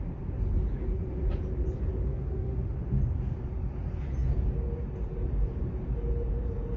Recorded on a train while going through a windy mountain pass